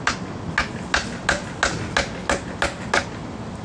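Hand tools striking into a wooden log as it is carved: a steady series of about nine sharp strikes, roughly three a second.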